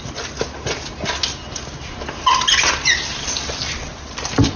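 Spatula scraping a thick chicken-and-rice casserole mixture out of an enamel mixing bowl into a baking dish, in short scrapes with a few squeaks a little past halfway. A dull knock comes near the end.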